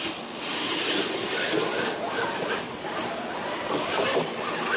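Electric radio-controlled scale truck driving over dry leaf litter: the whine of its motor and gears, with the tyres rustling and crunching through the leaves.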